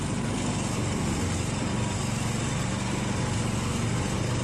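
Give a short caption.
Small engine of a karakat, a homemade off-road vehicle on huge low-pressure tyres, running steadily while it drives, heard close up from on board.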